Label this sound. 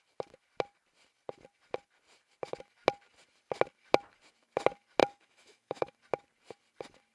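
clicks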